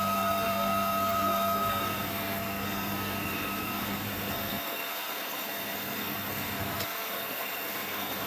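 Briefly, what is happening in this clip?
Military helicopter noise heard from inside the open cabin: a loud, steady turbine whine with several high tones over a broad drone. The deepest part of the drone drops out briefly a few times.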